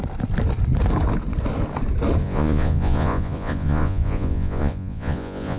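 Mountain bike rolling over a stony, gravelly singletrack: tyres crunching on loose stones and the bike rattling over bumps in a dense run of clicks and knocks over a low rumble, easing briefly about four and a half seconds in.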